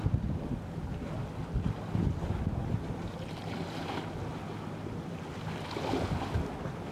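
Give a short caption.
Wind buffeting the microphone over small ocean waves.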